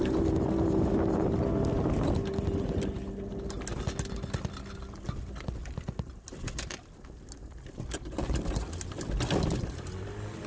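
Electric solar tricycle riding along a street: road and rolling noise with many small rattles and knocks from the frame, and a steady hum that fades out about four and a half seconds in. A deeper steady hum comes in near the end.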